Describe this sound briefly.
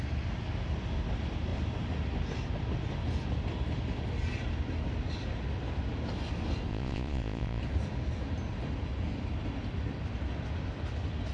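CSX freight train's tank cars and covered hoppers rolling past: a steady low rumble of steel wheels on rail.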